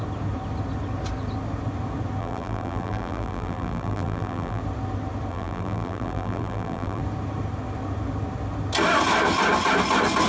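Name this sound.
diesel engine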